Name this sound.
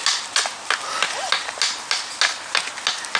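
knife chopping wood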